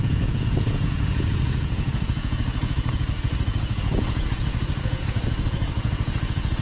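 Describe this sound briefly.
Motorcycle engine running steadily as the bike is ridden, a continuous fast low pulsing throb.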